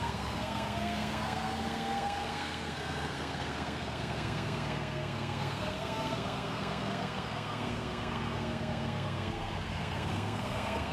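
Caterpillar T300 forklift's LPG-fuelled engine running as the truck drives and turns, its pitch rising and falling with the throttle.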